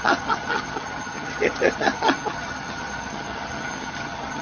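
A man laughing in two runs of short, falling 'ha' sounds in the first half, over a steady high cricket chirr.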